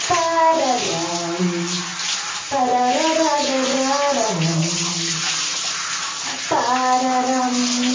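Water spraying from a handheld shower head onto long hair, a steady hiss, while a woman sings wordless notes in three or four drawn-out phrases over it.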